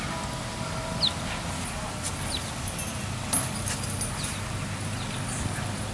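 A ridden horse's hoofbeats on arena sand as it moves around the ring, soft and faint over a steady low hum.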